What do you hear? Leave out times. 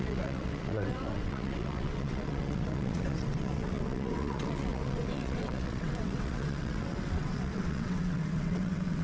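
Steady drone of a parked Boeing 787 Dreamliner's cabin air conditioning.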